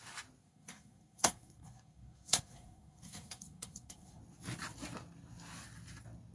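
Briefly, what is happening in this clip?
Clay bricks knocking against each other as they are laid into wet mud.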